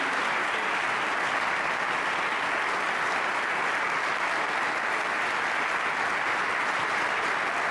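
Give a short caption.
Audience applauding in a long, steady round of clapping that neither builds nor fades.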